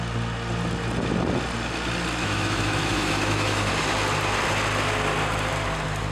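Tractor pulling a tillage implement through dry soil and stubble, passing close: engine running and the implement working the ground, growing louder and noisier about three and a half seconds in before easing off.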